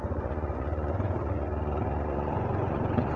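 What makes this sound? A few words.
motorcycle engine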